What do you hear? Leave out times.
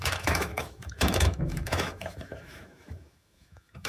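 Plastic drain-pump filter plug of an Indesit IWB5113 washing machine being worked back and forth by hand, giving a fast, irregular run of clicks and knocks with a few short pauses. It keeps catching because hair clips are jammed inside the filter.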